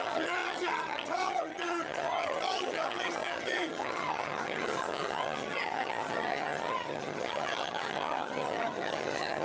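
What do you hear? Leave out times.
Crowd of many people talking at once, overlapping chatter at a steady level with no single voice standing out.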